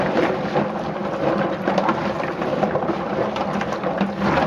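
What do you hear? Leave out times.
Black walnuts in their shells churned by hand in a stainless steel sink of water: a continuous clatter of many small clicks as the shells knock together and against the sink, with water sloshing. The clatter is loud because the shells are getting clean.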